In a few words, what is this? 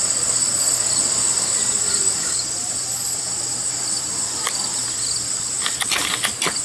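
insects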